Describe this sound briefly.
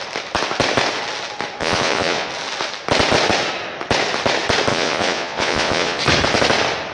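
Fireworks bursting overhead.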